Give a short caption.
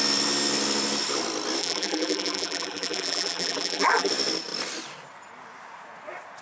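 Dogs playing.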